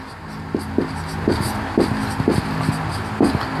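Marker pen writing on a whiteboard: a run of faint short strokes and taps as the letters are drawn.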